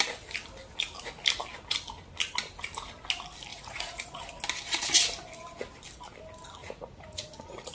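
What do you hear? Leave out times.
Close-miked eating sounds of jajangmyeon, noodles in black bean sauce: wet chewing and lip smacking in an irregular run of sharp smacks. Chopsticks clicking against the metal tray.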